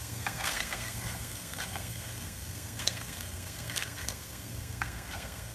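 Kuttu (buckwheat-flour) potato pakoras frying in shallow ghee in a pan, sizzling with a few sharp crackles and pops scattered through.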